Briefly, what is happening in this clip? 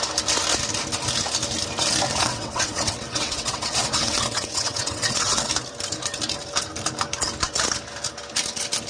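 Twin-shaft shredder crushing and cutting clear disposable plastic stemmed glasses: dense, continuous cracking and snapping of hard plastic breaking between the rotating blades.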